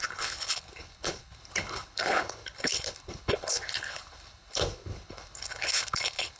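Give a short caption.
Homemade slime mixed with foam beads and sprinkles being kneaded and squeezed by hand in a glass bowl.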